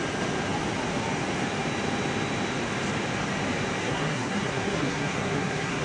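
Steady rushing hum inside a parked Airbus A321's cockpit with its systems powered up: air-conditioning airflow and equipment fans, even and unbroken.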